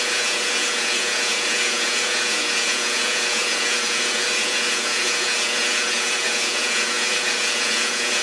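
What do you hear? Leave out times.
Iroster 600 coffee roaster running steadily mid-roast: an even rushing noise with a constant hum underneath.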